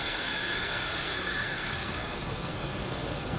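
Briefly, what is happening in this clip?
F-16 fighter jets taxiing, their jet engines running with a steady rush and a high whine.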